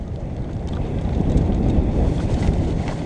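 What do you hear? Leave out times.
Wind buffeting a helmet-mounted camera's microphone and mountain-bike tyres rolling fast over dirt and loose stone on a downhill run, with scattered sharp clicks from the bike and trail.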